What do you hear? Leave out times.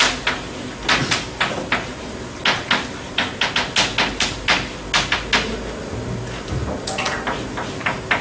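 Chalk writing on a chalkboard.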